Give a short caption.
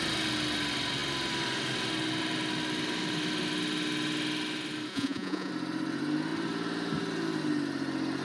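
1994 Suzuki Carry kei dump truck's small three-cylinder engine running steadily.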